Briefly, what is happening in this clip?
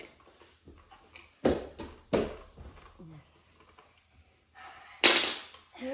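Parts of a metal stand being handled and fitted together: a series of knocks and clunks.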